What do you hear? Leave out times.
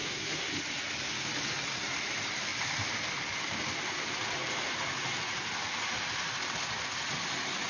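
Märklin H0 model trains running on metal track.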